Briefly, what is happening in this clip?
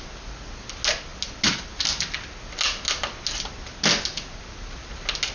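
A rabbit biting at, lifting and setting down a flat piece of bark: a dozen or so irregular sharp clicks and taps, three of them with a dull knock.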